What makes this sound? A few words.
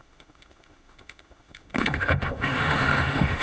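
speargun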